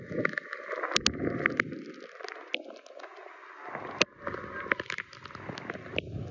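Heavy rain and wind noise rushing over the microphone of a moving two-wheeler in a downpour, with many sharp taps of raindrops hitting close by. It eases for a moment in the middle.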